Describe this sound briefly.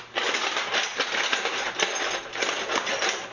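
A hand rummaging through a metal toolbox full of loose wrenches: steel tools clattering and clinking against each other and the box without letup.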